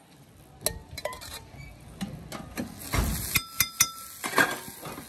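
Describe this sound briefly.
A steel spatula clinking and scraping on a flat iron griddle (tawa) while oil is spread over a dosa.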